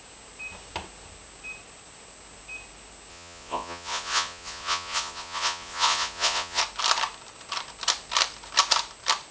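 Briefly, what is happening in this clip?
A 3x3 Rubik's-type cube turned fast during a timed speedsolve.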